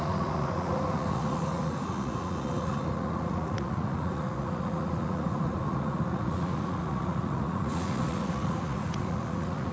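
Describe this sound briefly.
Automatic car wash machinery running.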